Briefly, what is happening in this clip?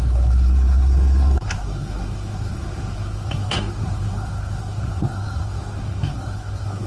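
A wooden spoon stirring payasam in a metal pan on the stove, knocking against the pan a few times as sharp single clicks, over a steady low hum.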